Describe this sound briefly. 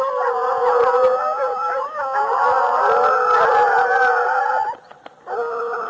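Pack of American hunting hounds baying and howling on a trail, several long drawn-out voices overlapping. The cries come in three stretches.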